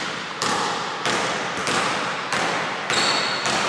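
A basketball is dribbled on a hardwood court in a large hall: a player bounces it at the free-throw line before shooting. There are about seven steady bounces roughly 0.6 s apart, each echoing.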